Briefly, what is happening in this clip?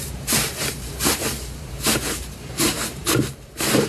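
Slime being handled.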